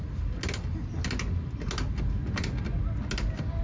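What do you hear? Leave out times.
Ratchet screwdriver clicking as it drives screws fixing a plastic mud guard to the wheel-arch flare.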